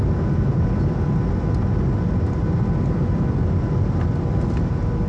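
Steady low rumble of a Boeing 737-800's CFM56 jet engines and rushing air, heard inside the cabin during the landing, with a faint steady whine over it.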